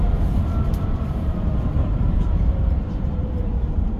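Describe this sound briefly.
Shuttle bus driving out of a tunnel, heard from inside the cabin: a steady low rumble of engine and tyres.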